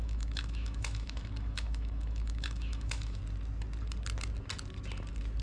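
A large pile of burning safety matches crackling, with irregular sharp pops and snaps over a steady low rumble.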